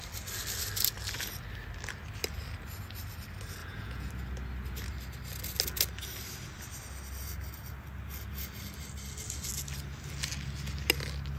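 An LT Wright Large Northern Hunter knife shaving curls down a split stick of wood, carving a feather stick: a series of soft scraping cuts with occasional sharp ticks, over a steady low rumble.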